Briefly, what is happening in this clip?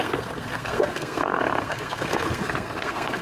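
Great white pelicans calling in a colony.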